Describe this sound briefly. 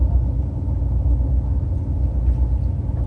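A steady low outdoor rumble that flickers in level.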